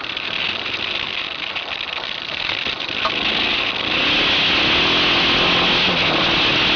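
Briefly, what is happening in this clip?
Suzuki DR650's big single-cylinder engine pulling the bike along a dirt road, under a loud rush of wind and road noise.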